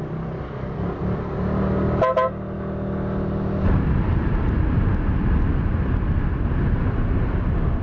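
Motorcycle engine running at a steady pitch as the bike rolls onto the road, with a short horn toot about two seconds in. From about four seconds, wind and road rumble on the camera microphone take over as the bike picks up speed.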